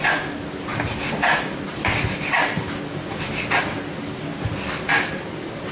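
Kitchen knife cutting cooked chicken into cubes, its blade knocking lightly on a wooden cutting board about six times at uneven intervals.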